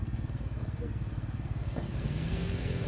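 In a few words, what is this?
engine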